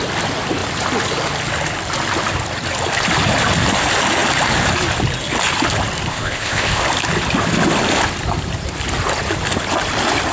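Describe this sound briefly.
Young elephant rolling and thrashing in shallow river water: sloshing and irregular splashes.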